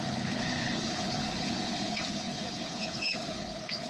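Food frying on a large flat iron griddle over a steady low rumble, with a few sharp metallic clinks of a metal spatula, the loudest a little under three and a half seconds in.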